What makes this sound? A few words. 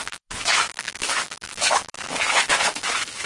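snow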